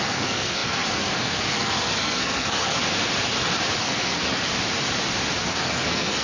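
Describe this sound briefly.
A steady, even hiss.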